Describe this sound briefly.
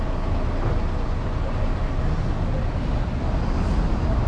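City street traffic: cars and trucks passing on the road, a steady rumble of traffic noise.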